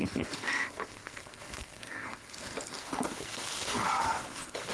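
A man's short chuckle, then soft rustling and crinkling of bubble wrap and a plastic bag as a computer is unwrapped, swelling about four seconds in.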